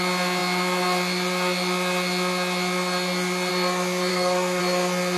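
Stanley random orbital sander running at a steady speed while sanding down the first coat of sanding sealer on a wooden board: an even motor hum with the hiss of the abrasive pad on the surface.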